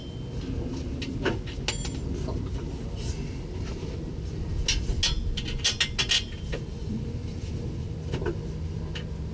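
Irregular metallic clinks and knocks as the 240SX's exhaust pipe is held up and fitted at its flange joint under the car, over a steady low rumble. The clinks come in scattered clusters, thickest around the middle.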